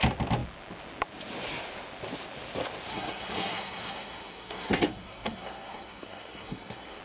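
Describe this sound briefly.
A person moving about a small room: scattered knocks and clicks.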